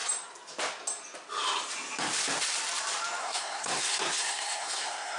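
Boxing gloves punching hanging heavy bags made of car tyres wrapped in plastic film: a handful of sharp, irregular hits, some in quick pairs.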